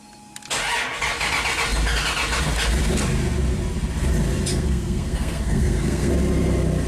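Dodge Dakota's 3.9-litre Magnum V6, on a Megasquirt standalone ECU, starting: the starter cranks about half a second in, the engine catches within a second or so and then runs unevenly at idle. The rough running is not very smooth, which the owner puts partly down to the warm-up enrichment.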